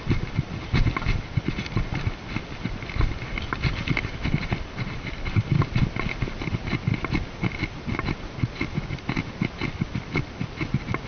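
A horse walking up a rocky trail, its hooves knocking on stone and dirt in an uneven run of thumps and clicks.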